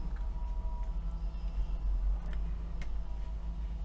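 A few faint, light ticks as a beading needle and thread are worked under a waxed cotton cord and through a stone bead, over a steady low hum.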